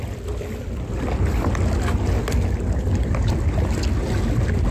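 Wind rumbling on the microphone over sea waves washing against rocks, with a few faint clicks.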